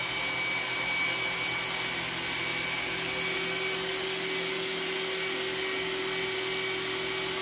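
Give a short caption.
iRobot Roomba s9 robot vacuum running on high-pile carpet: a steady, even drone from its suction motor and brushes, with a constant high whine over it.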